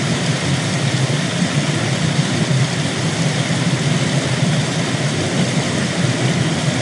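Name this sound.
waterwheel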